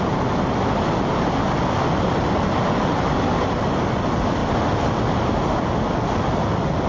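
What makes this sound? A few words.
car engine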